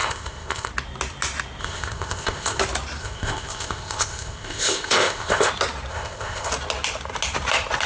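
Irregular small clicks and taps of a lipstick and its packaging being handled as it is worked out of a boxed lip kit, with a sharper click about five seconds in.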